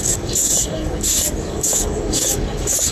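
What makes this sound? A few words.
servo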